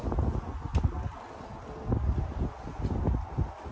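Wind buffeting a phone's microphone outdoors, an uneven gusty rumble with a sharp click about a second in.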